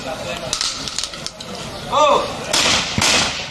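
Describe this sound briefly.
A trap shooter's short shouted call for the clay.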